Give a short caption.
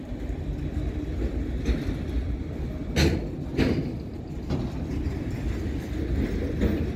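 Freight train of enclosed autorack cars rolling past close by.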